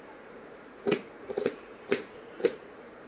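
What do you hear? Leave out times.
Kitchen knife dicing a green bell pepper on a plastic cutting board: sharp, irregular knocks of the blade hitting the board.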